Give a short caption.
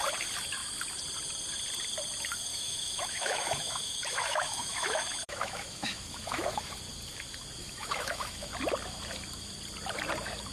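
Lake water splashing and sloshing in irregular bursts while fishing with a triangular push net, over a steady high-pitched whine.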